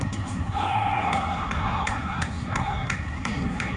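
A high-pitched voice calls out in one long drawn-out shout that falls slightly in pitch, starting about half a second in, amid other calling voices; several sharp knocks come in the second half.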